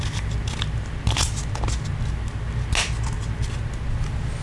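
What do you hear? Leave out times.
Scattered light clicks and taps of small objects being handled on a work surface.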